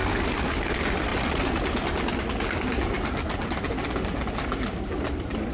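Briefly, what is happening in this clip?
Domestic pigeons cooing softly.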